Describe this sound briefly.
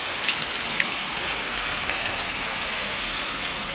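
Heavy rain falling steadily, a dense even hiss of drops with fine patter throughout. A faint low rumble comes and goes underneath.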